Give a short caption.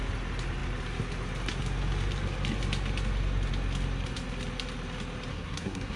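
Diesel engine of a Hoa Mai log truck loaded with acacia logs, running steadily as the truck creeps down a steep muddy dirt slope, with scattered sharp cracks and snaps throughout.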